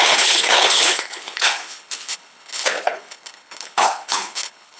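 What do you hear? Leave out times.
Close-up food-prep sounds.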